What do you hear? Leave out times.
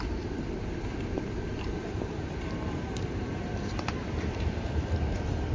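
Steady low rumble of outdoor background noise, with a faint steady high whine and a few light clicks.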